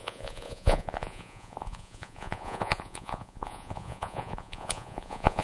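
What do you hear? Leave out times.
Hands opening a black leather sunglasses pouch and sliding a pair of sunglasses out: close-up rustling and crinkling of leather with scattered clicks.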